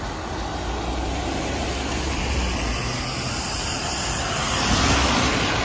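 Traffic on a rain-wet street: tyres hissing on wet asphalt over a low engine rumble, the hiss swelling as a minibus passes close about four and a half seconds in.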